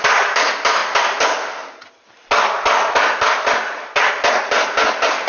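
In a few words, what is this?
knocking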